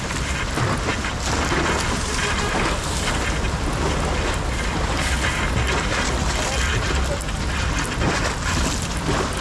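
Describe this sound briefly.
Wind buffeting the microphone over a steady low rumble of boat and water noise at the waterfront.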